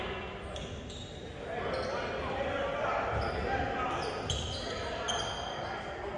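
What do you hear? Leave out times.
A basketball game in a large, echoing gym: voices shouting and calling on the court while a basketball bounces on the hardwood floor.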